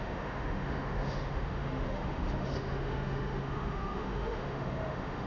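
Tour boat's motor running steadily, a low even hum.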